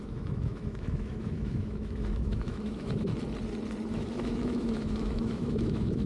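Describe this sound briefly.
Wind rushing over the microphone of a camera moving at riding speed: a steady low rumble.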